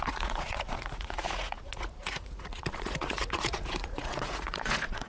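Foil butter wrapper crinkling and crackling as a block of butter is unwrapped and handled, a dense run of small crinkles throughout.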